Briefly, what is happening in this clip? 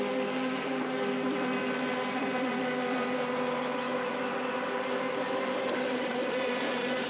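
Radio-controlled Pro Boat Shockwave 26 running flat out on the water: a steady, high electric motor whine over the hiss of the hull and spray.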